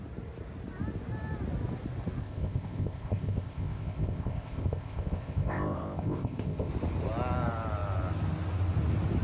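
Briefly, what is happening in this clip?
Tour boat underway.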